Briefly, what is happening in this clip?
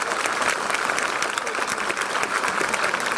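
Spectators applauding with steady clapping after a tennis point is won.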